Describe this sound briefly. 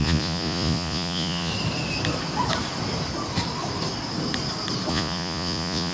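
An insect chorus drones in a steady, even, high tone.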